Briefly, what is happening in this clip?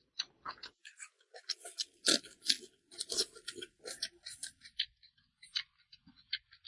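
Close mouth sounds of a person chewing fatty braised pork: a quick run of wet smacking clicks.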